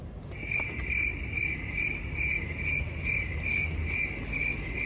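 High, insect-like chirping: one tone pulsing evenly about twice a second. It starts under a second in and cuts off suddenly near the end.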